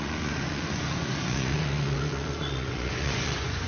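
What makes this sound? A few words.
road traffic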